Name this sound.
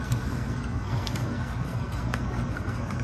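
lug bolt cover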